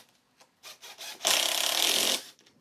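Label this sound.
impact driver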